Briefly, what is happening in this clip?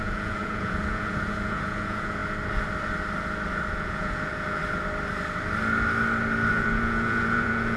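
Yamaha 130 outboard motor running steadily with the boat under way at speed, over the rush of the wake.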